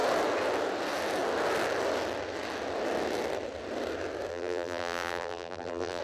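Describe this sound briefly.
A Mitsubishi F-2 fighter's single F110 turbofan at high power with the afterburner lit for takeoff: loud, continuous jet noise full of crackle.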